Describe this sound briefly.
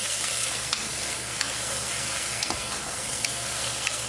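Chicken pieces sizzling as they fry with garlic in oil in a nonstick pot, steady throughout, with short scraping ticks and taps as they are stirred and turned.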